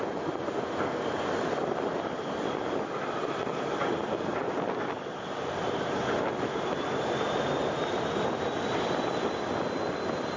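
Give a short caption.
Steady rushing noise of wind and rough, choppy river water, with the drone of a large multi-deck passenger launch's engines as it crosses.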